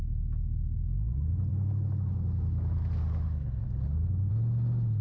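Plow truck's engine revving under load while it is yanked sideways out of a snowy ditch on a recovery rope. The revs climb about one and a half seconds in, hold steady, climb again and then drop near the end.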